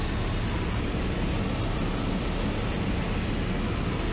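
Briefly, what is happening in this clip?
Cessna A152 Aerobat's four-cylinder Lycoming engine and propeller droning steadily, heard inside the cabin.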